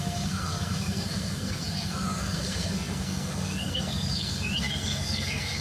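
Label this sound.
songbird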